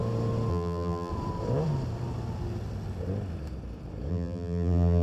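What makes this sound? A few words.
motorcycle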